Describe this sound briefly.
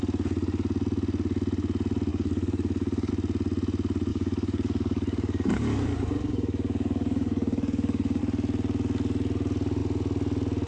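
Kawasaki KFX450R quad's single-cylinder four-stroke engine running steadily at low revs.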